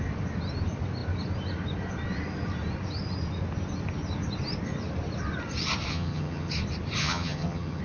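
Short, high bird chirps scattered throughout over a steady low background hum, with three short harsh bursts about five and a half to seven and a half seconds in.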